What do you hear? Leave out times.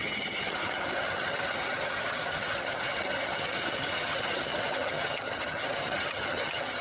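Motorized toy trains running on their track: a steady whirring and rattling of small motors and wheels.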